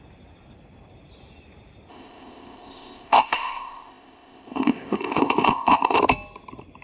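Air rifle firing once about three seconds in, a sharp pop with a brief ring. About a second and a half later comes a quick run of sharp clicks and knocks lasting under two seconds.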